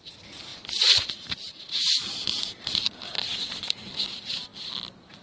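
Footsteps crunching and scraping over broken glass and debris on a tiled floor, about one a second.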